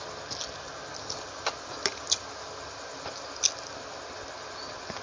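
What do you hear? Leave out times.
Close-miked eating sounds: irregular wet clicks and smacks of chewing, along with the squish of rice being mixed by hand with fish curry on a plate.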